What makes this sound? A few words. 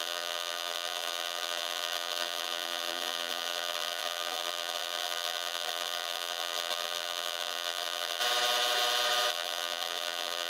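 milling machine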